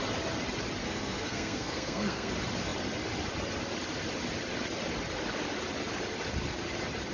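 Heavy typhoon rain and wind: a steady, even rush of noise.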